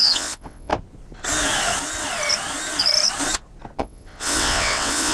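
Power drill boring pocket holes through a Kreg K4 pocket-hole jig: the bit runs in three stretches of a second or two each with short pauses between, its pitch wavering as it cuts into the wood.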